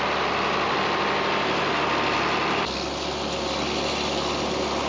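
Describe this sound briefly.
John Deere 4630 tractor's six-cylinder diesel engine running steadily, heard across several clips cut together.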